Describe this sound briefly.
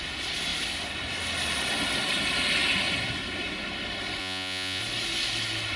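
Multirotor camera drone's motors and propellers humming steadily, a whine of many even tones that swells and eases a little as it flies.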